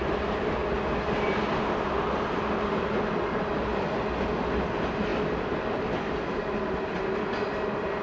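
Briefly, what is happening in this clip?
A long freight train of open-top hopper cars rolls past steadily.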